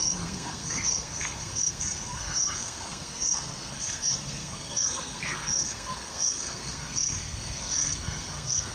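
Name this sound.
insect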